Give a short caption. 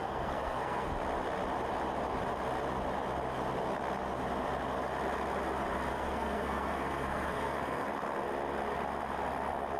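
Single-engine skydiving plane's engine and propeller running steadily as the aircraft rolls on a grass strip, heard close up from the wing with wind rushing over the microphone.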